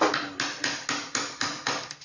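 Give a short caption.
Hammer striking a bolster chisel driven behind ceramic wall tiles to knock them off the wall.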